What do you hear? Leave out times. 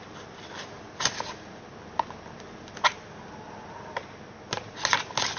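Plastic spoon stirring sticky glue slime in a plastic tub.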